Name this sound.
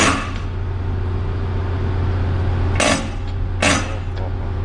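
fuel injector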